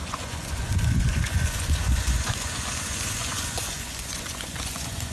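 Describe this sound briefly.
Wood campfire crackling with a steady sizzling hiss from fish roasting on bamboo skewers over the flames.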